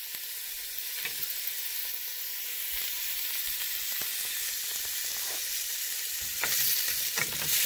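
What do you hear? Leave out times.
Chopped red onion sizzling in a little olive oil in a stainless steel pot over medium heat, just starting to cook.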